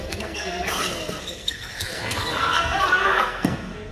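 Badminton rally: several sharp strikes of rackets on a shuttlecock, ringing in a large hall, with players' voices calling during play.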